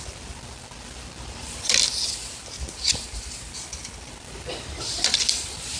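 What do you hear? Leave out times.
Trading cards being handled: cards slid off and laid down on a loose pile, giving irregular sharp papery snaps and short rustles.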